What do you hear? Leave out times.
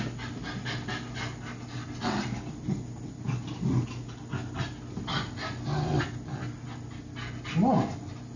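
American Bully puppy panting steadily while tugging on a toy.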